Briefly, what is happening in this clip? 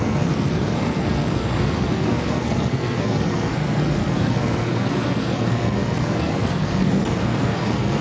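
Steady, loud machinery din inside the machinery deck of the Silver Spade, a Bucyrus-Erie 1850-B stripping shovel, with its heavy machinery running throughout.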